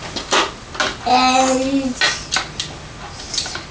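Plastic magnetic letters clattering as a hand rummages in a clear plastic jar: several sharp clicks and rattles.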